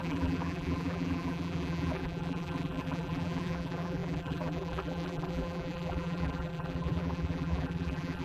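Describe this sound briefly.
Royal Enfield Bullet's single-cylinder engine running steadily while riding, heard from the rider's seat.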